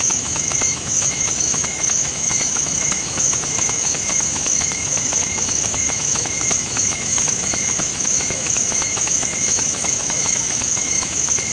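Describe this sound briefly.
Crickets chirping.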